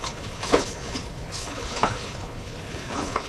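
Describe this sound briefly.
Light metallic clicks and knocks from a steel shaft coupler on an engine's output shaft as it is turned and shifted by hand to line up its key. There are three clear clicks.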